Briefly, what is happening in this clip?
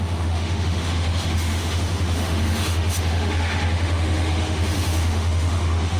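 Norfolk Southern diesel freight locomotive sounding its multi-chime air horn in the grade-crossing pattern, long, long, short, long, over the steady low rumble of the locomotives.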